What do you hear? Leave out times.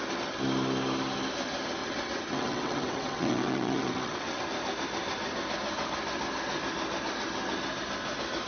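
Electric chaff cutter (straw and grass chopping machine) running with a steady mechanical whir from its motor and cutter drum.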